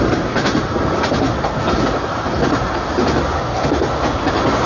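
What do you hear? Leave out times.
A 15-inch gauge Bure Valley Railway steam-hauled train running, heard from aboard a carriage: steady running noise with a constant run of small wheel clicks on the track.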